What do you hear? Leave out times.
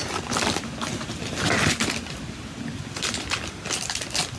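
Gift wrapping paper crinkling and rustling in irregular handfuls as a present is unwrapped by hand.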